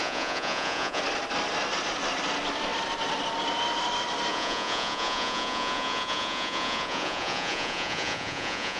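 Armoured vehicle on the move: a steady, dense engine and running-gear noise, with a faint whine that rises slowly and drops out about three-quarters of the way through.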